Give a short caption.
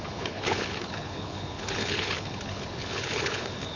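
Handling noise from a plastic welding helmet.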